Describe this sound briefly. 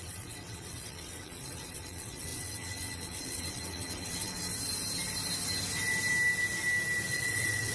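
GE AC44i diesel-electric locomotives of a loaded grain train passing close by: a steady low diesel engine rumble with wheel-on-rail noise, growing louder as the units go past.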